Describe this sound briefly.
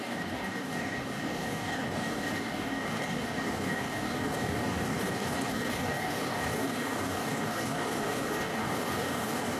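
Cable car running during a ride: a steady mechanical running noise with a constant high whine over it, unchanging throughout.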